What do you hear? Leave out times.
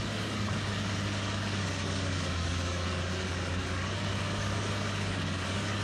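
Cat 320 hydraulic excavator's diesel engine running steadily under load while it digs and loads dirt, its pitch dipping and rising slightly as the hydraulics work.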